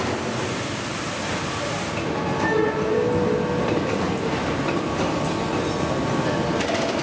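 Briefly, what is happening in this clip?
Automatic stator coil lacing machine running as its needle stitches lacing thread around the coil end-turns: a steady mechanical noise.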